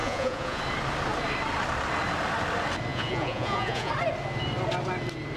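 Tow truck's engine idling with a steady low rumble, with scattered voices talking over it.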